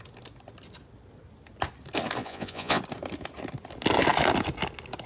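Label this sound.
card pack wrapper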